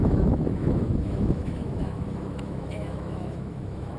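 Wind buffeting an open microphone, a low rumble that is heaviest for the first second and a half and then eases to a steadier, quieter rumble.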